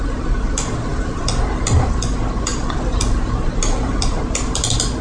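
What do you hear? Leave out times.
Computer mouse clicking and its scroll wheel ticking while zooming in a genome browser. Single clicks alternate with short runs of rapid clicks over a faint steady hum.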